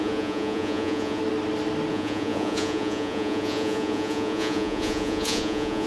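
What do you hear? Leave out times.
A steady hum with a few fixed pitches, with faint scuffs and rustles of dancers moving across the stage.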